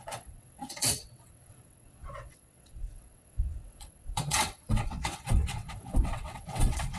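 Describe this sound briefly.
Hands and a screwdriver working on an open sheet-metal power supply case while fitting its cooling fan: scattered clicks, scrapes and metallic clatter, with several sharp knocks.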